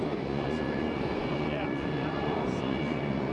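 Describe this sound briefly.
Four-engine VC-137 (Boeing 707) jet on its takeoff roll at full thrust and climbing away, a loud, steady engine roar throughout.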